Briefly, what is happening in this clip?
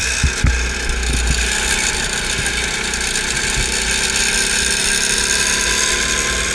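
Go-kart engine heard from the driver's seat, its revs rising and falling lap after lap through the corners, over a steady low rumble. Several sharp thumps are heard along the way.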